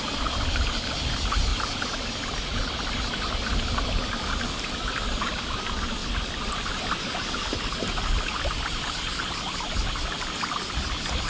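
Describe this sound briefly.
Steady trickle of running water, an even fine-textured hiss, with an uneven low rumble of wind on the microphone underneath.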